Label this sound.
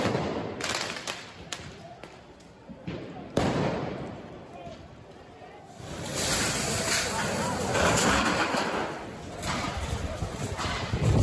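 explosions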